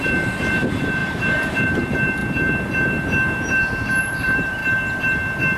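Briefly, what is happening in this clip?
Railroad grade-crossing warning bell ringing steadily as a fast, even, high ding over a low rumble.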